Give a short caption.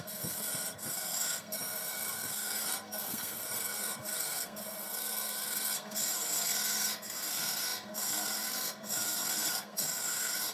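A power tool working wood.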